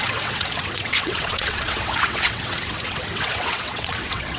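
Dogs' paws splashing through shallow floodwater over grass and paving, with irregular sharp splashes over a steady hiss of trickling water.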